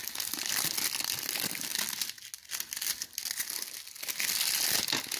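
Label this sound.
shrink wrap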